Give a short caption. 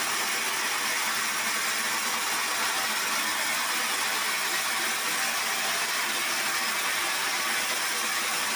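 Band sawmill running and sawing through a hard acacia log, a steady loud mechanical noise.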